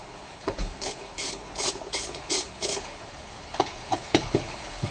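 Ratchet with a 10 mm socket unscrewing the nuts that hold the plastic top engine cover: a run of short raspy clicking strokes, about two or three a second, then a few knocks near the end.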